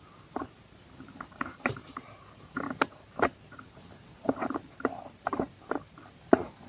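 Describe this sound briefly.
Kitten playing with a hanging string toy on a carpeted floor: an irregular run of soft taps, scuffles and rustles.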